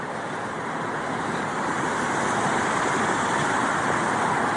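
Road traffic noise: the steady hiss and hum of passing and distant vehicles, swelling slowly over the first few seconds and then holding.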